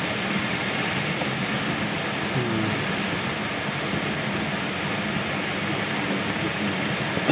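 Steady rush of air over the canopy of a Schempp-Hirth Duo Discus glider in flight, heard from inside the cockpit, with one short knock near the end.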